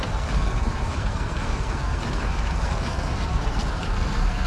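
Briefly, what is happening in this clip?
Steady low outdoor rumble, like distant city traffic.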